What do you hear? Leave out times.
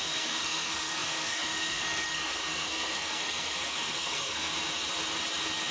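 Benchtop table saw running and ripping cedar boards lengthwise.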